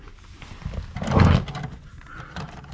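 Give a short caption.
Hand work on electrical wires in a plastic wall box with pliers: scattered clicks, scrapes and knocks of the tool and wires.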